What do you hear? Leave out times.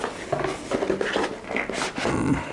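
Cardboard packaging and its paper wrapping handled by hand, rustling, scraping and knocking irregularly as the camera is slid out of its box.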